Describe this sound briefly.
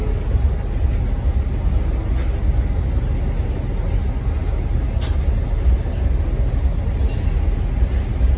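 Freight train cars rolling past, a steady low rumble of steel wheels on rail with a few faint clicks.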